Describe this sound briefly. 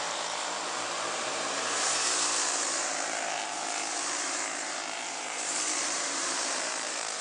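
A pack of flathead-engined dirt-oval racing karts running at speed, their engines rising and falling in pitch through the turns.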